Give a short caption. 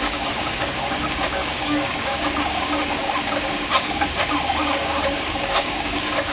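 Prusa MK4 3D printer printing at speed on input-shaping firmware: its stepper motors whine in tones that keep shifting as the print head moves. Small ticks come through over a steady hiss.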